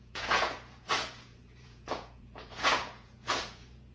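Five short, separate rustling scrapes as a Glock 19 pistol is drawn from and pushed back into an inside-the-waistband holster, with the shirt and jeans moving with it.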